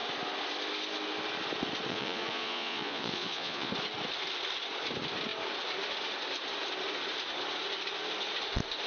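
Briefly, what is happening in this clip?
In-cabin sound of a 1983 Audi Quattro Group B rally car at speed on gravel: its turbocharged five-cylinder engine rising and falling in pitch through the gears, over a constant hiss of tyres and gravel.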